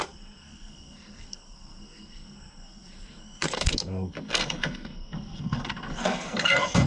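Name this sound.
hand tools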